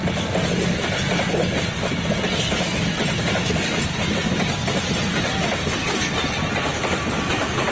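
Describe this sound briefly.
Passenger train coaches passing close by, their steel wheels clattering over the rail joints in a continuous clickety-clack.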